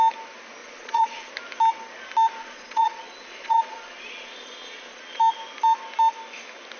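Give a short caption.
Nokia mobile phone keypad beeping with each key press while a text message is typed: about two dozen short beeps, all at one pitch, at an uneven pace with some quick runs of three or four.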